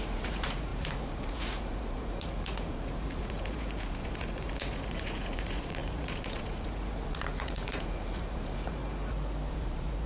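Whipped cream being piped into a glass dessert cup: a few faint clicks and small taps over quiet room tone. The sharpest tick comes about four and a half seconds in, followed by a quick run of clicks near eight seconds.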